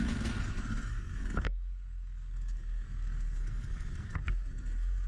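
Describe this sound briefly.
Enduro dirt bike engine running as the bike rides a forest trail, heard from the rider's helmet camera.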